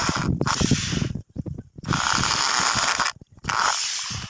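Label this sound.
electric drill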